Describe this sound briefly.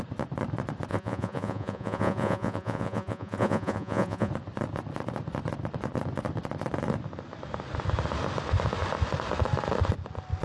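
Fireworks display: a rapid, unbroken run of bangs and crackles from aerial shells and crackling stars.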